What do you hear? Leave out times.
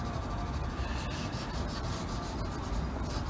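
Wax crayon rubbing on drawing paper in quick back-and-forth strokes, shading in an area.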